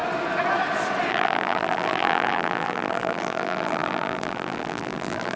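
Boxing arena crowd noise: a steady hum of many voices with shouts, and scattered short knocks from the ring.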